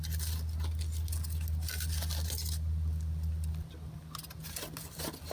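Metal tongs clicking and scraping on a charcoal grill as a foil-wrapped fish is turned over, the foil crinkling, in irregular bursts. A low steady hum underneath stops about three and a half seconds in.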